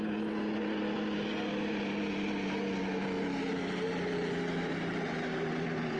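The turbine engines of a field of unlimited hydroplanes race past together in a loud, steady whine that slowly drops in pitch, over a rush of spray noise.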